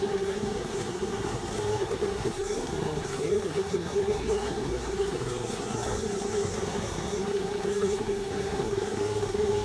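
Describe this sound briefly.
Seven-inch FPV quadcopter's brushless motors and propellers droning at a steady, nearly constant pitch during cruise, heard from the onboard camera.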